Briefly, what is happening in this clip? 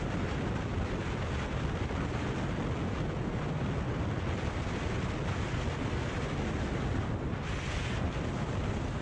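Steady wind noise buffeting the microphone of a Kawasaki Ninja 400 motorcycle riding at road speed.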